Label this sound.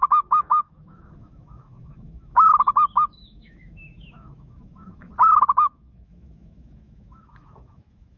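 zebra dove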